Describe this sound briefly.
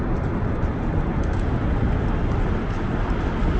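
City street ambience: a steady low rumble of traffic with no distinct single event standing out.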